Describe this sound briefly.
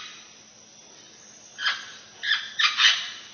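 A parrot calling in two quick bouts of short, loud calls.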